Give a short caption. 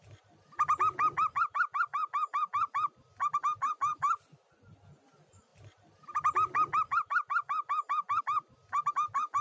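Zebra dove (perkutut) cooing.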